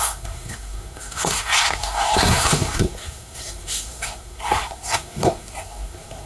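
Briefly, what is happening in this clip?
Pages of a large photobook being turned by hand: faint paper swishes and rustles.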